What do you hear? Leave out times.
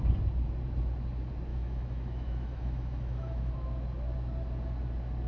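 Seibu 2000 series electric train running, heard aboard.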